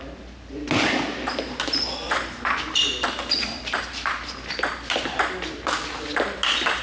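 Table tennis rally: the celluloid ball is struck by rubber-faced rackets and bounces on the table, giving a sharp knock every third of a second or so. The knocks start about a second in, after the serve.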